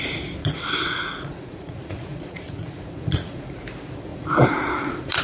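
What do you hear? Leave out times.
Sparse small metallic clicks and ticks as a small tool and the parts of a Stihl MS 150 TC chainsaw's new piston and used crankcase are handled, with soft rustles between them.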